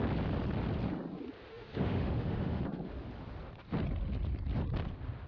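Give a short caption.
Rushing wind buffeting the camera's microphone during a skydive, a heavy low rumble that surges and eases several times.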